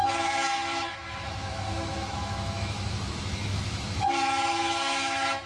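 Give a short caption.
Norfolk Southern EMD SD60I diesel locomotive's air horn sounding the grade-crossing signal, long, long, short, long.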